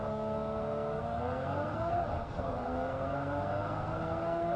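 Sports car engine at full throttle, accelerating hard from about 50 mph: its pitch climbs, drops at a quick upshift about halfway through, then climbs again to another shift near the end.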